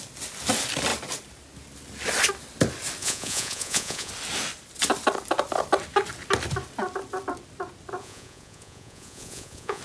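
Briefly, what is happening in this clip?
Hens clucking on and off in short calls, with crackling rustles of straw bedding.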